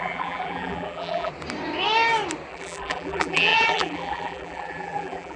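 Persian mother cat meowing over her dead kitten: softer mews, then two loud drawn-out meows about two seconds in and again a second and a half later, each rising and then falling in pitch. A few faint sharp clicks fall between them.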